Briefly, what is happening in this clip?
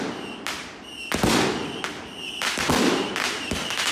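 Consumer fireworks firing from the ground.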